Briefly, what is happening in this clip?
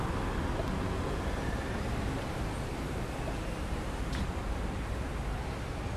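Busy city street ambience: a steady rumble of road traffic, cars and buses passing.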